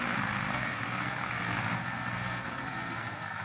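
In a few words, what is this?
tractor engine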